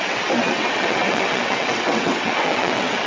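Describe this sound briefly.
Coaches of a long passenger train rolling past at close range: a steady rumble of wheels running on the rails.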